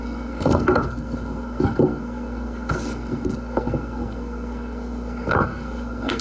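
A few scattered knocks and taps of food and utensils being handled and set down on a wooden cutting board, with one louder knock near the end.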